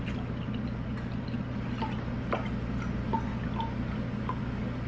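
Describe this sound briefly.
Canned juice poured from an aluminium can into a glass tumbler in a thin stream, over a steady low hum with a few small ticks and clinks.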